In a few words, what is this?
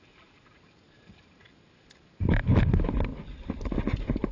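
camera handling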